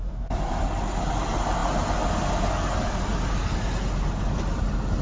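Steady road noise inside a semi-truck cab at highway speed: a constant low drone with tyre and wind hiss. It turns suddenly louder and brighter about half a second in.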